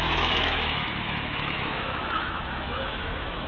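Go-kart engines running steadily as racing karts pass on the track.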